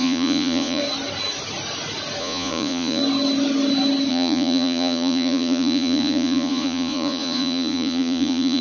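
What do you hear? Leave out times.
HDPE pipe extrusion line running.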